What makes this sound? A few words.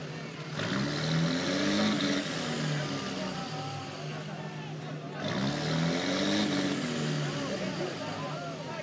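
car engine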